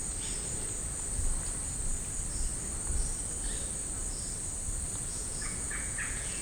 Reserva Nacional Tambopata, Peru - Rainforest atmospere
Rainforest atmosphere recorded in Tambopata National Reserve, Perú.